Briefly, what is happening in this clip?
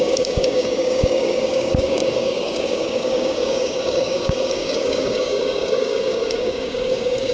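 Underwater noise picked up by a diver's camera: a steady rushing of water with scattered faint clicks, slowly fading.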